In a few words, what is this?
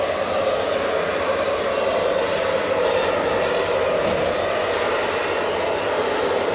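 hair dryer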